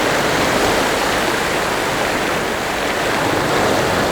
Shimen, New Taipei City - The sound of the waves
桃園縣 (Taoyuan County), 中華民國